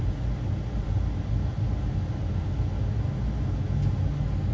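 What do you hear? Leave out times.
Steady low background rumble, such as a fan or air conditioning.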